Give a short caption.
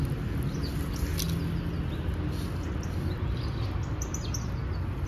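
Outdoor ambience.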